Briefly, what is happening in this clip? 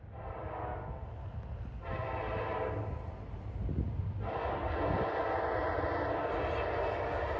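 Freight locomotive's multi-note air horn sounding three blasts for the grade crossing: a short one, a longer one.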